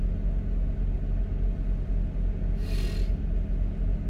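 A car engine idling while stationary, heard inside the cabin as a steady low rumble. A brief hiss cuts in about three seconds in.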